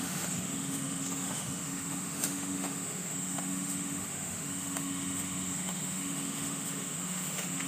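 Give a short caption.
Steady high-pitched chirring of insects over a low hum, with scattered faint clicks.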